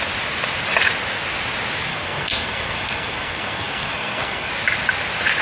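A steady hiss with a handful of short, sharp clicks and knocks; the loudest knock comes about two seconds in, and several smaller clicks come near the end.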